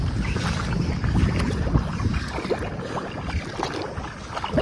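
Legs wading through the shallow water and mud of a flooded rice paddy, water sloshing and splashing with each step.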